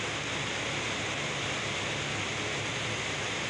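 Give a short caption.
Borewell drilling machine running with a steady, loud noisy rush.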